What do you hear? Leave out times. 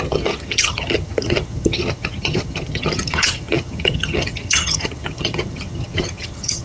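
Close-up chewing of crisp unripe green mango, a steady run of wet crunches.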